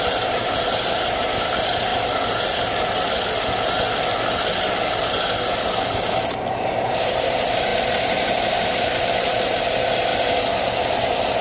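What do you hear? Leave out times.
Central Machinery benchtop belt sander running steadily, a motor hum under the hiss of the moving abrasive belt.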